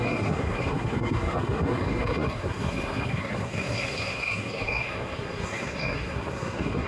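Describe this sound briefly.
Passenger train running on the rails, heard from aboard a coach: a steady rumble of wheels on track.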